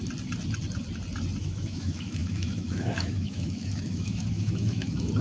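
Plastic scratcher scraping the coating off a scratch-off lottery ticket in short, irregular strokes, over a steady low background rumble.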